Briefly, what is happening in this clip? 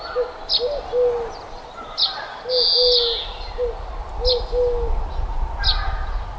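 Woodland birdsong.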